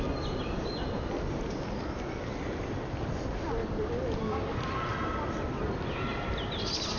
Soundscapes > Nature
20250312 Collserola Goldfinch
Collserola, Goldfinch, Nature